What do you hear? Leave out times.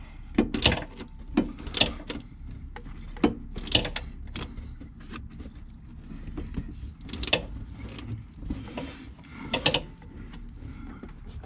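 Hand ratchet wrench clicking as the rear shock's mounting bolts are run in and tightened.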